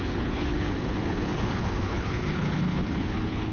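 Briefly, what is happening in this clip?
Brixton motorcycle engine running under way over a steady rushing noise.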